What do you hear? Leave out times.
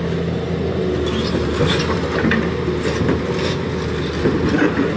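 Hitachi EX200 excavator's diesel engine running under hydraulic load, with repeated metallic clanks and knocks from the steel track. The track has been thrown off the undercarriage and is being worked back on.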